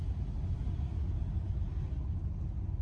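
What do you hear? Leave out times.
A car driving on a city street, heard from inside the cabin.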